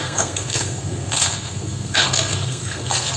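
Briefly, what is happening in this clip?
Metal tongs clinking and scraping against an aluminium wok and a wire strainer while lifting crisp fried peanut crackers out of the oil to drain. Many irregular clicks, with a few short scraping rustles.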